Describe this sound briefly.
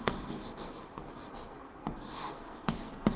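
Chalk writing on a chalkboard: a run of irregular taps and short scratching strokes.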